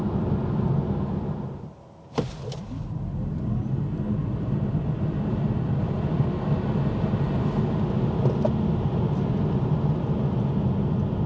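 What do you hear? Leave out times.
Steady road and tyre rumble with wind noise inside the cabin of a Tesla Model 3 Long Range Highland at highway speed on winter tyres, with no engine note.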